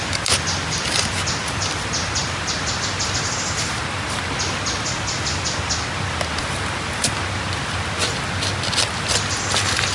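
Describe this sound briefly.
A machete digging and chopping into forest soil around a wild root.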